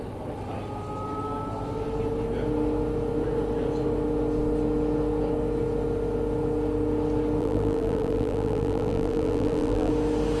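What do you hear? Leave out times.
Whirlpool Supreme Care washing machine in demo mode, its drum speeding up into a spin.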